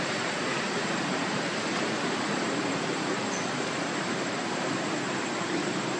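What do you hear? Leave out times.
Steady outdoor background hiss with a faint high whine running under it and a few brief, faint high chirps.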